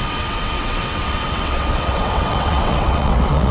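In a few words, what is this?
jet aircraft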